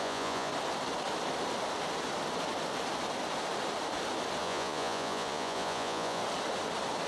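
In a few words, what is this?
stream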